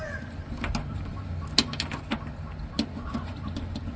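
The tail of a rooster's crow fading out at the start, with bird and chicken sounds in the background. A few sharp clicks and taps of plastic electrical fittings being handled, spaced under a second apart, over a faint low hum.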